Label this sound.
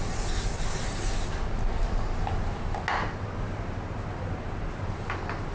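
cooking spray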